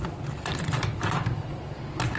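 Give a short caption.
Light plastic clicks and knocks as a toy car's plastic body and chassis are handled and turned over.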